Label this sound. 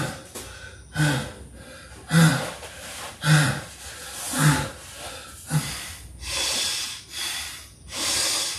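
breathing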